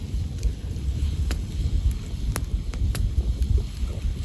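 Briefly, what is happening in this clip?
Campfire crackling.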